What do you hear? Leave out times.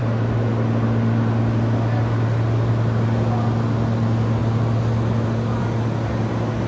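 Steady low hum of a subway train standing at the station, its motors and ventilation running, over a constant even whir.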